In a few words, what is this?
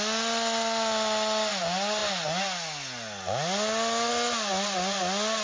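chainsaw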